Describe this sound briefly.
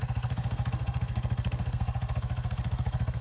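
KTM 450 EXC-F single-cylinder four-stroke dirt bike engine through its stock KTM silencer.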